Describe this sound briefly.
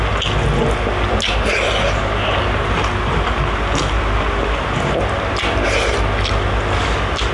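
Close-miked chewing and wet mouth sounds of a person eating rice by hand, with scattered short smacks and clicks over a steady low hum.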